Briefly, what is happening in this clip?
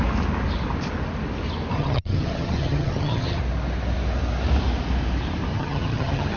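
Cars driving slowly away over brick paving, among them a Rolls-Royce Wraith and a Rolls-Royce Cullinan, with engines running low and steady.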